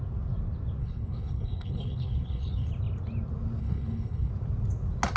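Outdoor background: a steady low rumble with small birds chirping in short, scattered calls during the first half. Near the end comes a quick cluster of sharp clicks or taps, the loudest sound.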